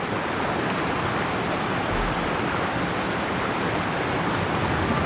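Steady, even rushing outdoor ambience, like wind or flowing water, with no speech. Near the end a faint steady hum of several tones comes in over it.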